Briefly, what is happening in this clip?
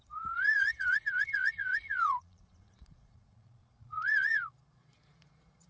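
A person whistling loud to call a dog.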